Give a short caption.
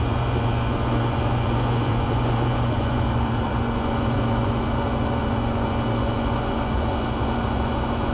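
Honda motorcycle engine running at a steady cruising speed while riding, one even engine note that holds throughout, over a steady rush of road noise.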